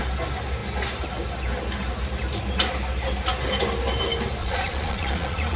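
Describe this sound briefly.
Scattered faint metallic clicks and clinks of hand tools on the bolts of an excavator engine's fuel injection pump mounting, over a low steady hum.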